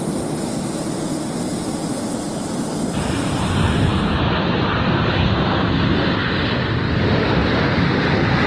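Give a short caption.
Military fighter jets' engines running, a loud steady jet noise with no break.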